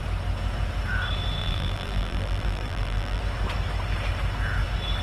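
A WDP4D diesel locomotive's engine running with a steady, deep rumble, with a few brief high chirps above it.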